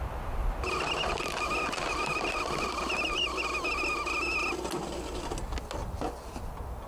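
A small electric motor whirring for about four seconds with a slightly wavering whine, with clicks mixed in. It stops with a sharp click, and a few lighter clicks follow.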